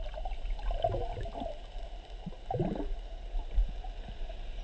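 Underwater sound: a steady low rumble with irregular bubbling, gurgling bursts, the largest a rising gurgle about two and a half seconds in.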